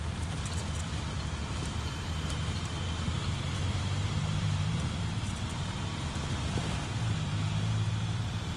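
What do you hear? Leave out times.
A bus engine and road noise heard from inside the passenger cabin while the bus is driving: a steady low drone whose pitch shifts up and down as the engine changes speed.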